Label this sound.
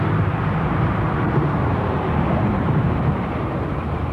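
car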